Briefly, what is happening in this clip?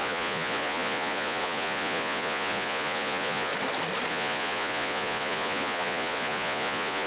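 Mountain stream running over rocks, a steady rush of water.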